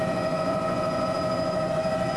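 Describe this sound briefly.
Light aircraft's engine and rotor or propeller drone heard from inside the cabin: a loud, steady drone with several steady whining tones over it.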